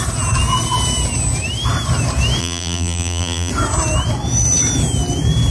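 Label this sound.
RC airplane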